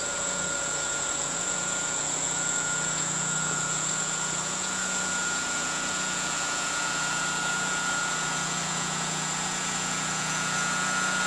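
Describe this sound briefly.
Steady outdoor background noise: a low hum and hiss with a thin, steady high-pitched tone that swells a little and fades at times.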